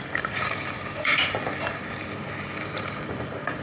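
A wooden spoon scraping thick beef rendang out of a stainless steel saucepan into a ceramic bowl: faint scraping with a few light clicks, and one sharp knock of utensil on metal about a second in.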